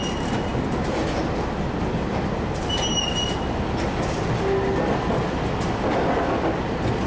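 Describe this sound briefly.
Test train coaches rolling past, propelled from the rear by a Class 31 diesel locomotive, with the wheels clacking over rail joints.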